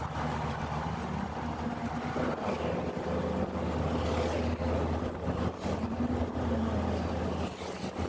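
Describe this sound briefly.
A car driving along a road, heard from inside: steady engine hum and tyre noise, the engine pitch rising and falling a few times as it speeds up and slows down, with other traffic passing close by.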